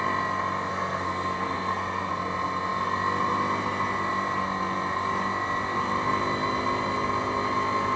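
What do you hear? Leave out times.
Yamaha Grizzly 550 ATV's single-cylinder engine running on the road, its pitch rising and falling as the throttle opens and closes.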